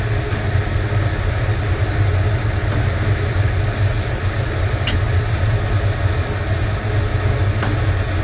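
A metal ladle scooping porridge from a saucepan, clinking lightly twice, over a steady low rumble.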